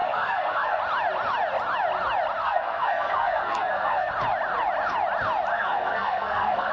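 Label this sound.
police siren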